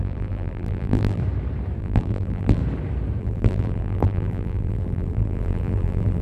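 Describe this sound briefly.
Fireworks display.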